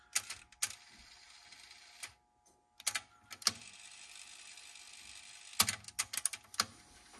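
Sony TC-WR950 cassette deck's tape transport running with a faint steady whine from its motor and gears, broken by sharp mechanical clicks and clunks as the mechanism switches modes, with a quick run of clicks about six seconds in. The gears are a little noisy.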